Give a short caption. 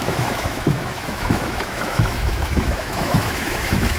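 Lake water lapping around a wooden dock, with irregular soft thumps of footsteps on the dock boards.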